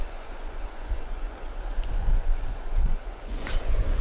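Wind buffeting the camera's microphone: a gusty, uneven low rumble, with a brief rustle near the end.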